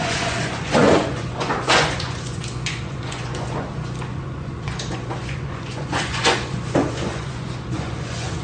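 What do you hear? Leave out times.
Plastic-wrapped metal sewing-table parts being handled and pulled out of a large cardboard box.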